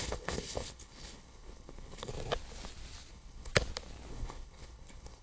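Small clicks, taps and scrapes of a glass wine bottle being handled with a metal wine accessory at its neck, with the sharpest click about three and a half seconds in.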